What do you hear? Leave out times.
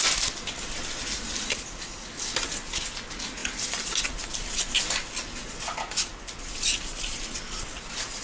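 Trading-card packs and cards being handled and opened: scattered small clicks, brief rustles and swishes of wrappers and card stock, fairly faint.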